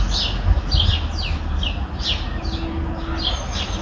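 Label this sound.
birds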